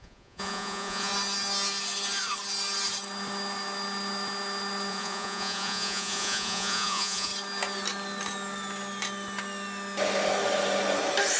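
A table saw starts up abruptly about half a second in and runs with a steady hum while a strip of wood is fed along the fence and ripped. Near the end, a Ridgid miter saw cuts through a small piece of wood.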